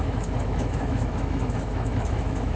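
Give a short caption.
Bosch front-loading washing machine running a 90° drum-cleaning wash: the drum turns and water sloshes inside, over a steady low hum.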